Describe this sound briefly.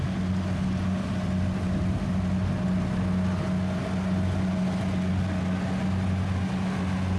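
Kubota DC70 rice combine harvester's diesel engine running steadily under load as it cuts and threshes rice, a loud, even drone that holds the same pitch throughout.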